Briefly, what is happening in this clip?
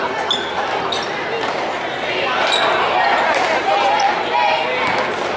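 Basketball game sounds in a gymnasium: a basketball dribbled on the hardwood floor and sneakers squeaking, with indistinct shouts from players and spectators echoing in the hall, the voices rising in a few short spells.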